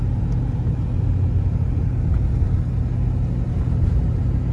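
Steady engine and tyre noise of a 2004 CI Riviera motorhome on the move, heard from inside the cab as an even low drone.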